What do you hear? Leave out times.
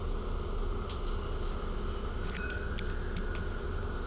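Iveco Urbanway 12 city bus standing at a stop with its engine idling.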